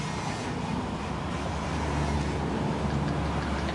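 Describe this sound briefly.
Handheld power tools working small wooden belt pieces.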